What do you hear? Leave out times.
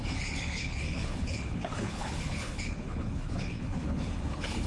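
Van driving, heard from inside the cab: steady engine and road noise with a few sharp knocks and rattles.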